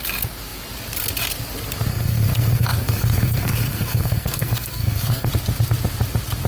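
Cedar kindling and newspaper catching fire: rapid crackling and popping over a low rumble, building from about two seconds in as the flames take hold and the fire draws.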